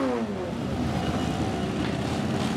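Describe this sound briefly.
A convoy of motorcycles riding past at low speed, many engines running at once and revving.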